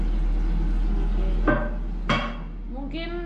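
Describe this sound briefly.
Water running without stopping into a toilet cistern whose flush is faulty.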